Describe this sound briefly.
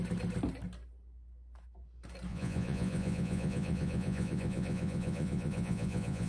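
Sewing machine stitching at a fast, even pace in two runs.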